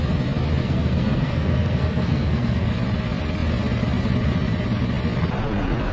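Vehicle engine idling steadily with a low hum.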